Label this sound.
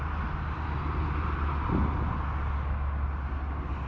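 hum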